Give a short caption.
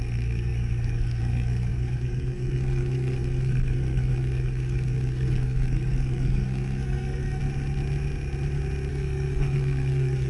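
Car engine and road noise heard from inside the cabin while driving.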